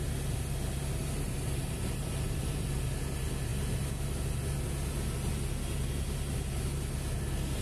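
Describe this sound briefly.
Helicopter engine and rotor heard from inside the cabin in steady flight: a constant loud drone with a thin steady whine above it.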